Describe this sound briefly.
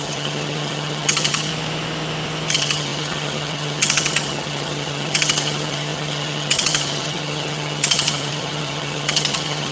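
A ratchet wrench driving a torque multiplier to loosen a large nut.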